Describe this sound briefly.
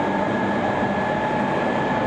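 Meitetsu 3100 series electric train running: a steady rumble of wheels on rail, with the traction motors' whine rising slowly in pitch as the train gains speed.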